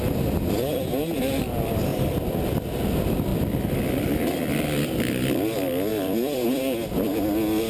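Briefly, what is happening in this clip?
Yamaha YZ250 250cc two-stroke dirt bike engine under hard riding. The pitch climbs again and again and drops back as the rider opens and closes the throttle.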